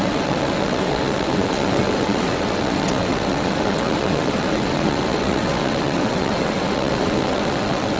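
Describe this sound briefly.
Steady low hiss with a faint hum: indoor room tone with no distinct event.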